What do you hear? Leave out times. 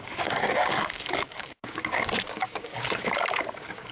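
Sea water sloshing and splashing over a waterproof camera bobbing at the surface.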